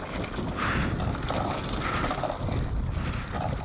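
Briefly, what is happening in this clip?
Hardtail mountain bike rolling fast down a dirt trail: a steady rush of tyre and trail noise, with frequent knocks and rattles as the bike goes over bumps, and wind buffeting the microphone.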